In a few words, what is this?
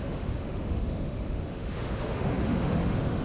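ocean waves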